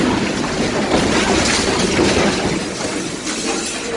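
Loud rumbling and clattering aboard a ship in the moments after it collides with another ship: the impact's aftermath, with loose objects falling and scattering. It eases a little near the end.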